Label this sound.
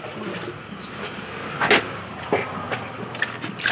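water pouring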